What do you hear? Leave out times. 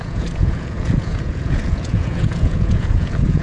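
Wind buffeting the action camera's microphone as a mountain bike is ridden, a fluttering low rumble, with scattered clicks and rattles throughout.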